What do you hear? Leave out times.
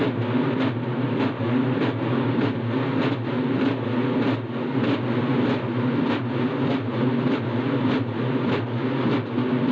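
A large group of urumulu folk drums played together with sticks: a continuous drone under a steady, even beat of strokes.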